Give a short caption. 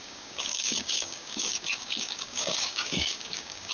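Close-up chewing and crunching of food, in irregular bites with small mouth clicks, fairly quiet.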